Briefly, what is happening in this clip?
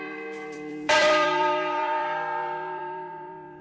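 Church bells of a five-bell ring in E-flat, cast by Achille Mazzola in 1951, swinging and struck by their clappers in a solemn peal. The strokes come further and further apart.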